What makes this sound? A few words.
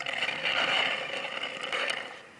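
frisbee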